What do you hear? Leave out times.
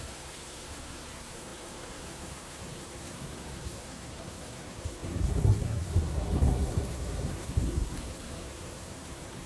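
Steady rain with rolling thunder.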